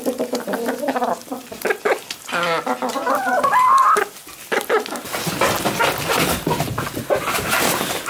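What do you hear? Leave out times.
A flock of hens clucking continuously while they feed, with many quick sharp taps of beaks pecking at crisp pork crackling pieces on the ground.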